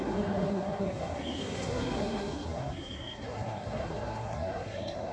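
Highway traffic going by, cars and a pickup truck passing with tyre and engine noise, over a steady whine from the RC excavator's electric motors. Two short high beeps sound about one and a half and three seconds in.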